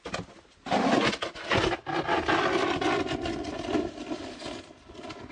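Snow shovel pushed along a driveway through the snow, its blade scraping over the pavement in one long scrape that starts about a second in and fades near the end, after a few short knocks.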